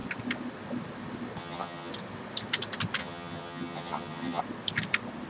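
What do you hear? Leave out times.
Computer keyboard keys and mouse buttons clicking irregularly as commands are typed in and options picked.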